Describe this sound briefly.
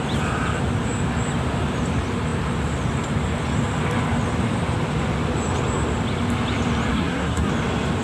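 Steady outdoor ambience: a constant rumbling hiss with faint insects buzzing on and off at a high pitch and a few small bird chirps.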